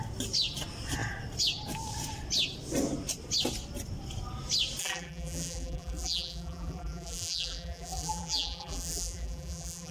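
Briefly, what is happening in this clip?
Small birds chirping.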